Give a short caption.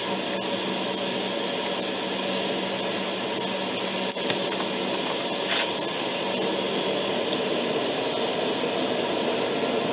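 Embraer 195's GE CF34 turbofan engines heard inside the passenger cabin, running steadily at taxi power.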